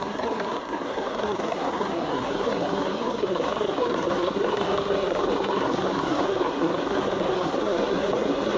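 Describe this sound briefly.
Twin-turbine Eurocopter AS365 Dauphin helicopter approaching to land, its rotor and engine noise growing steadily louder as it closes in.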